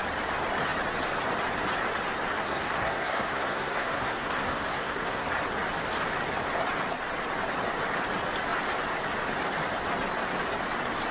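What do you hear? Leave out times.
Rain falling steadily, an even hiss of many drops that keeps up without a break.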